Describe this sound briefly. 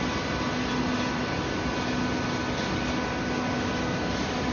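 Automatic horizontal waste-paper baler running: a steady hum from its hydraulic press machinery.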